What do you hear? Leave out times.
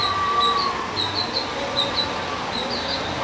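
Small birds chirping again and again.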